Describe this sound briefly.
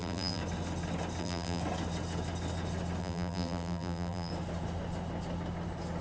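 Diesel engine of a long-reach demolition excavator running steadily with a constant low drone, with a few faint knocks of breaking concrete.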